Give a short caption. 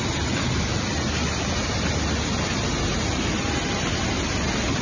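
Rain-swollen river rushing steadily over rocks, its flow raised by heavy rain upstream.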